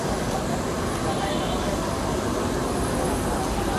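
Steady outdoor background noise with a low, uneven rumble, and faint voices in the background.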